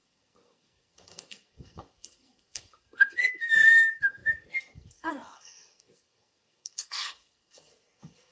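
A person whistling a short tune of a few notes for about two seconds, mixed with the rustles and knocks of someone moving about and handling a phone.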